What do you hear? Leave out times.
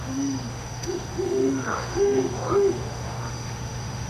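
An owl hooting.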